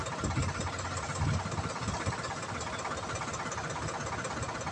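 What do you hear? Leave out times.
Diesel engines of a tractor and a backhoe loader running steadily, with scattered low knocks and thumps.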